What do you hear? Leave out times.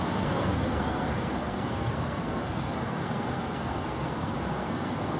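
Steady outdoor background rumble like distant traffic.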